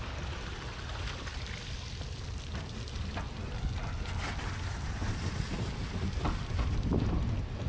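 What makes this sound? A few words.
wind noise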